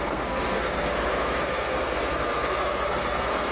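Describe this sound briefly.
JNR DE10 diesel-hydraulic locomotive idling at a standstill: a steady engine drone with a constant whine.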